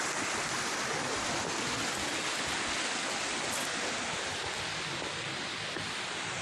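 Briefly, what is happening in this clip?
Water of a small rocky stream running steadily, an even rushing hiss.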